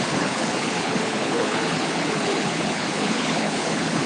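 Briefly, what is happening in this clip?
Ocean surf breaking and washing onto a sandy beach: a steady rush of waves, with faint voices of people in the water.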